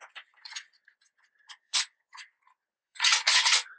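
Mechanical clicks and knocks of a GHK AKMS gas blowback airsoft rifle being handled, with a sharp click about two seconds in and a quick run of clacks near the end.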